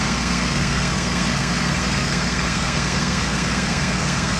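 Steady aircraft engine drone and rushing airflow heard from inside a cockpit in flight: a constant low hum under an even hiss.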